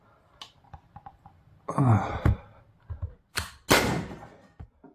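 T4E HDR 68 CO2 revolver, modified, firing a 6.6 g steel-rubber ball: a loud, sharp shot about four seconds in, just after a click, with a short decaying tail. Another burst of noise comes about two seconds in.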